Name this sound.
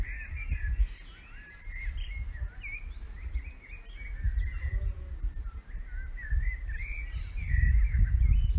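bird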